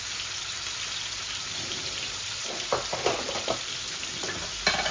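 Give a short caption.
Steady high sizzle of hot oil, with rohu fish steaks frying in one pan and freshly added chopped onions frying in another. Occasional clinks and knocks of cookware come through the sizzle.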